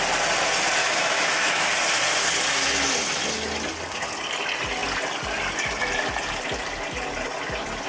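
Water poured from a jug into a large stainless-steel pot of browned lamb bones and vegetables, a steady gushing splash as the pot fills with the liquid for a dark stock. The pour is loudest for the first four seconds, then drops to a softer splashing and trickling.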